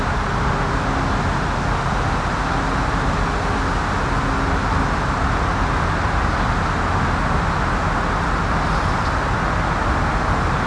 Tech Note : Sony PCM-M10 internal microphones.